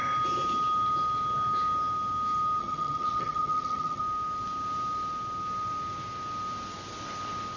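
A meditation bell ringing on after being struck, one steady pure tone slowly fading as it marks the end of a zazen sitting. A sigh comes right at the start.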